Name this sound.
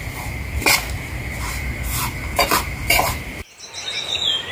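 spoon and bowl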